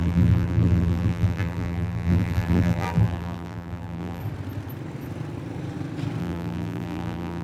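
Road traffic: motor vehicle engine and road noise up close, easing about three and a half seconds in to steadier, quieter street traffic.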